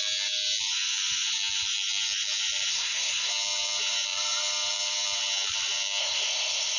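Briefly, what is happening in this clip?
Cartridge tattoo machine running steadily as the needle lines an outline on skin.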